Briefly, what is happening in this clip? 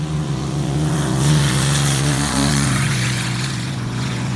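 Two single-engine piston airplanes, an SX300 and its chase plane, taking off one after the other at full power.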